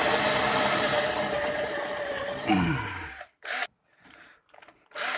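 12V cordless drill boring into a block of wood, its motor running steadily under load for about three and a half seconds, then winding down in falling pitch as the trigger is released. Two brief bursts follow near the end.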